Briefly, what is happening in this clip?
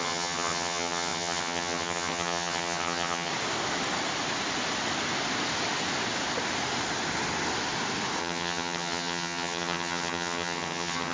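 Rain-swollen creek rushing down a run of small cascades over rock slabs: a steady, even rush of white water.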